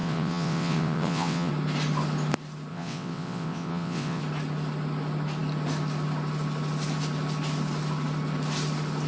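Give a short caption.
Steady low machine hum inside a sleeper train carriage, with scattered light knocks and rustles as bedding is handled on the bunks.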